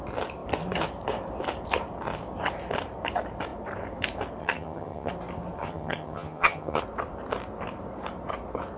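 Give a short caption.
Close-up chewing of spicy marinated raw crab (yangnyeom gejang), eaten shell and all.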